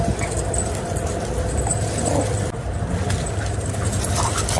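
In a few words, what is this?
dog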